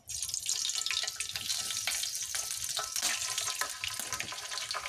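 Raw chicken liver pieces hitting hot oil on a tawa and frying. A sizzle starts suddenly a moment in and keeps going, with scattered crackles and pops.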